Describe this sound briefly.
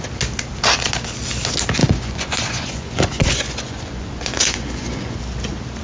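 Packaging wrapper being torn open and crinkled: many short, irregular sharp rustles and crackles.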